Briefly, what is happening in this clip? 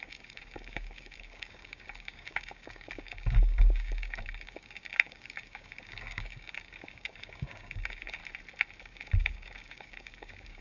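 Underwater reef ambience heard through a camera housing: a steady crackle of short clicks, with a few low thumps.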